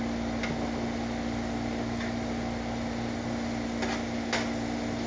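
Zucchini and salt pork frying softly in a cast iron skillet under a steady electrical hum. A few light clinks of a fork against the skillet, the sharpest about four and a half seconds in.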